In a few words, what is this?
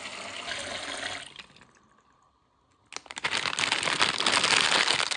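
plastic packaging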